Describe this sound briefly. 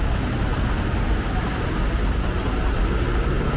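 City street traffic: cars and other vehicles running and passing.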